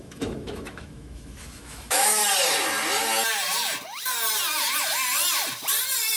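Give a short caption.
Hand-held air tool cutting out the steel center support of a Chevy C10's radiator support, its pitch sliding up and down as it bites into the metal.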